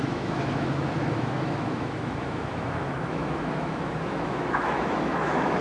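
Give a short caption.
London Underground Piccadilly line 1973 Stock trains running past at speed: a steady rumble of wheels on rail with rail-joint clatter.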